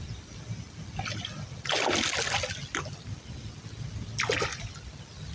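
Splash of something thrown into the reservoir water about two seconds in, with a short fade-out. A smaller splash follows a couple of seconds later.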